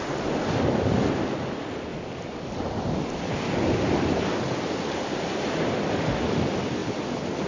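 Ocean surf breaking and washing up a sandy beach, a steady rush of water that swells and eases every few seconds.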